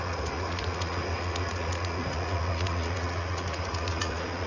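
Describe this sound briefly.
Wood-pulp roller molding machine running with a steady low electric hum and a faint high whine, with scattered sharp clicks and crackles.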